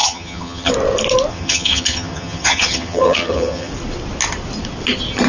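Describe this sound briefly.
A hollow chocolate ball being cracked apart by hand and the plastic toy capsule inside it handled.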